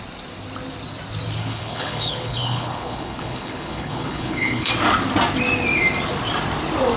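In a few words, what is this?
clothes peg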